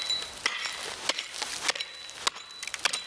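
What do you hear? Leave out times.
A hatchet chopping a hole in ice.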